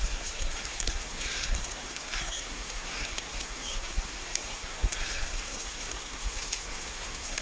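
Wind rumbling on the microphone, with a few faint rustles and small clicks of the camera and clothing being moved.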